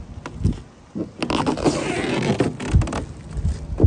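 Handling noise on a rooftop air conditioner: rustling and scraping with scattered clicks, then a sharp knock near the end.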